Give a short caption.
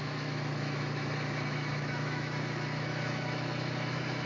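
ATV engine running while driving on a dirt road.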